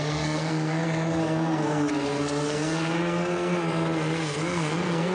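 Compact diesel pulling tractor's engine running flat out under load as it drags the weight sled, with a steady high note. Near the end the note wavers up and down as the tractor hops, then drops away as the pull ends.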